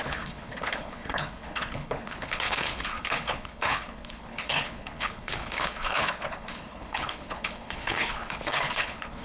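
A deck of oracle cards being shuffled by hand: an irregular run of short card snaps and slaps, several a second.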